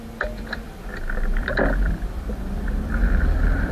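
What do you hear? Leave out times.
Cab of a city bus on the move.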